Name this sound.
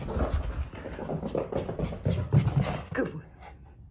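dog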